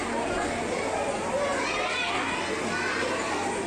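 Young children's voices chattering and talking over one another in a group.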